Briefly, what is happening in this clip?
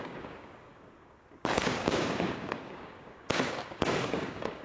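Argento Orchidee 13-shot gold firework battery firing.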